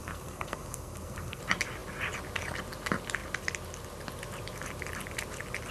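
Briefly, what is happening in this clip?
Cat eating dry kibble from a bowl: a rapid, irregular run of small crunches as it chews.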